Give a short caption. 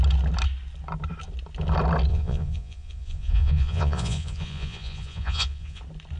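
Handling and movement noise from a gun-mounted camera: repeated bursts of rustling and scraping, with a few sharp pops or knocks, over a steady low rumble.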